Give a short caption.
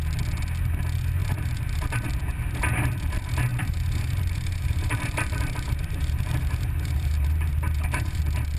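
Vehicle driving along a gravel road, heard from inside the cabin: a steady low engine and road rumble with frequent short clicks and clatters.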